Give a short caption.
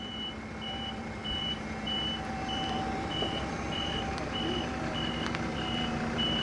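Reversing alarm on an Irisbus Crossway LE city bus: a steady series of short, high beeps over the bus's idling engine as it backs slowly.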